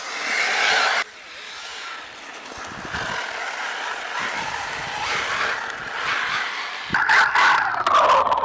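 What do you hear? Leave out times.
Thunder Tiger RC buggy driving fast on dirt.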